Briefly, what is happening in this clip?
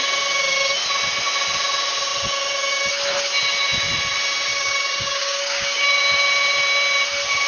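Handheld electric rotary tool running at a steady high whine, its small burr grinding a dimpled texture into a wooden disc. Short scratchy touches come again and again as the bit is pressed into the wood and lifted.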